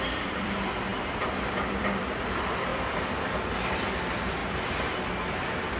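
Model trains running on a large miniature train layout: a steady, even running noise of trains on the track.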